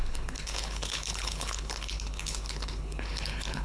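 Packaging crinkling and rustling in the hands as the accessory parts of a model-train set are taken out of their box: loudest in the first moment, then a steady run of light crackles.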